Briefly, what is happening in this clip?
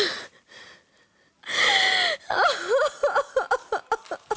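A woman crying hysterically.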